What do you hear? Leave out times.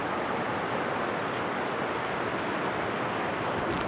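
Steady rush of a shallow river running fast over rocks.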